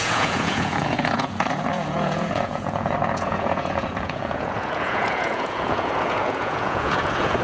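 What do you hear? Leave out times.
Subaru Impreza WRX STI rally car's turbocharged flat-four engine revving hard as the car passes at speed on a tarmac stage, the pitch rising and falling through the gear changes.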